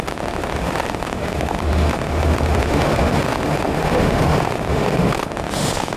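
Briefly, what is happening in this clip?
Indistinct voices inside a moving tour bus, under a dense, constant crackle and a low hum from the bus.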